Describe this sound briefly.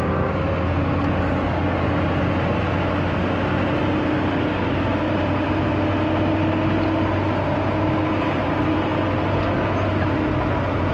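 Steady engine and road noise inside the cabin of a Land Rover Defender on the move, with a deep drone and a faint wavering whine above it.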